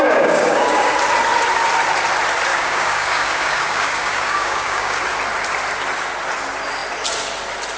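Crowd applauding in a sports hall, the clapping slowly dying away.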